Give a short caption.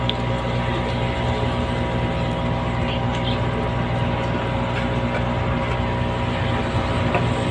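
Aquarium pump humming steadily, a constant electric hum over a soft hiss.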